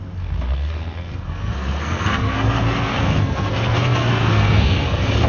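Toyota Hilux pickup's engine revving under load, rising in pitch and then easing, as it climbs through snow and mud. Over it is a steady rushing noise of spinning tyres throwing up slush and mud, which grows louder through the middle of the stretch.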